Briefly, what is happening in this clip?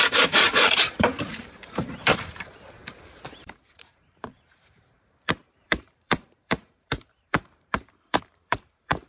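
A hand saw cutting through wood.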